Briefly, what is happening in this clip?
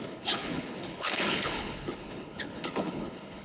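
Badminton rackets striking a shuttlecock in a fast doubles rally: a string of sharp cracks at uneven intervals.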